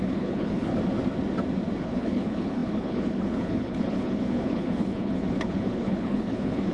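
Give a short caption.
Steady car-cabin noise with no speech, from the car's running engine and the air in the cabin, with a few faint ticks.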